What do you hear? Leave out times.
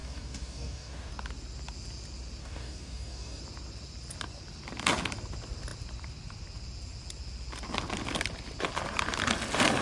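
Plastic sack of dry pet food being handled and opened, with a couple of sharp crinkles.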